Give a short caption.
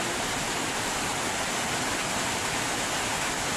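Heavy tropical downpour: a dense, steady hiss of rain falling hard, with no let-up.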